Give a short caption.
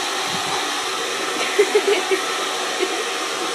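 Hand-held hair dryer blowing steadily.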